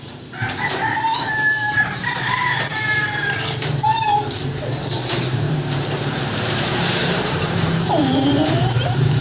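Chickens calling, with a rooster crowing several times in the first half, over a steady low hum. Near the end there is a short call that dips and rises in pitch.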